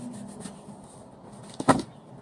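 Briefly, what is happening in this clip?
Soft rubbing and scraping as a kitchen knife cuts through a rolled log of cinnamon-bread dough and hands handle the slice.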